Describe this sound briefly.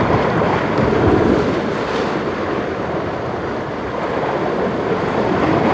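Sea surf washing against a rocky cliff base, with wind on the microphone.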